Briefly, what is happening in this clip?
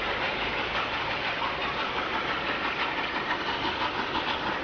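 Unrebuilt Bulleid Battle of Britain class three-cylinder 4-6-2 steam locomotive and its train.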